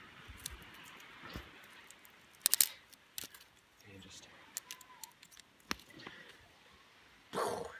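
Small beach stones knocked together to strike sparks for a fire: a quick cluster of sharp clicks about three seconds in, and single clicks later on. A short, louder burst of noise comes near the end.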